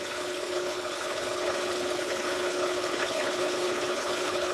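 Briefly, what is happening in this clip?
Variable-speed treadmill motor driving a 4x6 metal-cutting band saw through its belt and pulleys, running free with no cut.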